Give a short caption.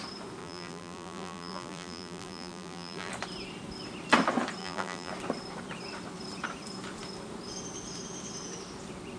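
Insects chirping in a steady, evenly spaced pulse, with a few sharp knocks scattered through.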